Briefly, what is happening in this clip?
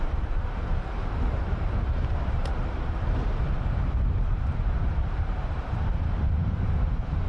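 Roadside street noise.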